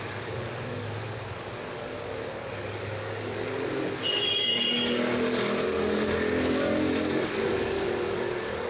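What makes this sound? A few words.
vehicle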